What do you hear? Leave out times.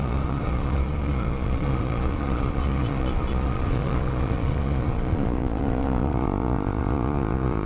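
Motorcycle engine pulling hard.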